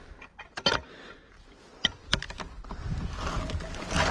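Handling noise: a few scattered sharp clicks and knocks, then rustling that builds near the end with one louder knock.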